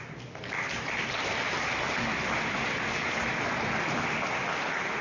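An audience of students applauding together. The clapping swells up within the first second and then holds steady and dense.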